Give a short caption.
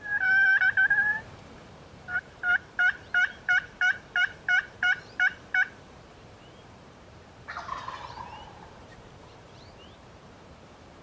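Wild turkey calling in two bouts: each opens with two drawn-out notes and runs into a quick series of short notes.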